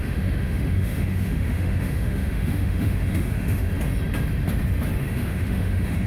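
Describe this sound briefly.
Coal hopper cars of a long CSX freight train rolling past at close range: a loud, steady sound of steel wheels running on the rails.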